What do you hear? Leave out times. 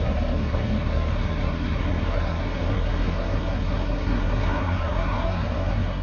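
BMW R1250GS Adventure's boxer-twin engine running steadily at about 60 km/h, heard from the rider's seat under steady wind and road noise.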